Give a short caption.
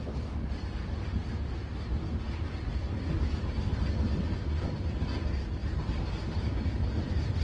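A train running along the track: a steady rumble of wheels on rails, with faint clicks as the wheels cross the rail joints.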